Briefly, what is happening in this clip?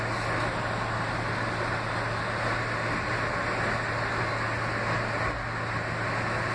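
Interior of a New York City R160B subway car with Alstom propulsion, running along the track.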